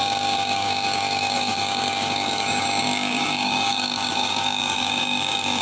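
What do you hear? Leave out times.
Gasoline brush cutter's small engine running at a steady speed while cutting grass.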